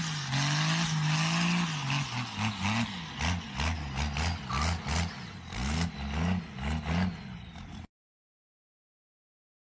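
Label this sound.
diesel engine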